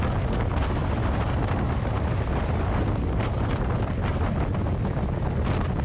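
Wind buffeting the microphone of a motorcycle-mounted camera at riding speed: a loud, steady, low rumble.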